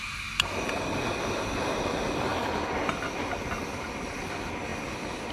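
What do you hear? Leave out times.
Portable gas-cartridge camping stove: gas hisses as the valve is opened.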